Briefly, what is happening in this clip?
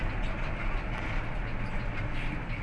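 Steady engine drone and road noise heard inside an intercity coach cruising on a highway, with a few light clicks and rattles now and then.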